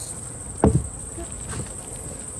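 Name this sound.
knock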